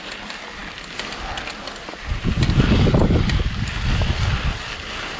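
Wind buffeting the microphone during a mountain bike ride: a low rumbling rush that swells about two seconds in and again near the end, over light clicking and rattling from the bike on the trail.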